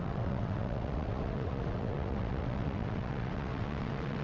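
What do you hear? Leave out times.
A car accelerating hard at full throttle in a street race. The engine note rises through a gear.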